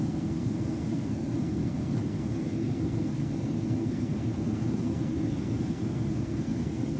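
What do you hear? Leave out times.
Steady airliner cabin noise on a night approach: the low rumble of the engines and airflow heard from inside the cabin.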